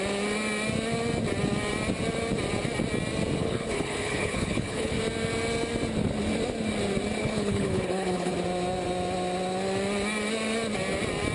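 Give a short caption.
KZ2 shifter kart's 125cc two-stroke engine at racing speed, heard onboard, its pitch rising, falling and stepping down again and again as the kart goes through the gears and the corners.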